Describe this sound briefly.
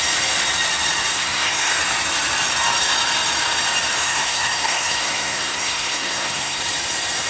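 Sawmill bandsaw running, its blade cutting lengthwise through a Johar log with a steady, high-pitched rasp.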